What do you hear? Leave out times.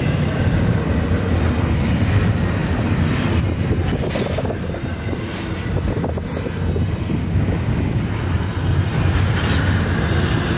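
Double-stack intermodal container well cars of a freight train rolling past, with a low rumble and repeated clacking of the wheels over the rail joints.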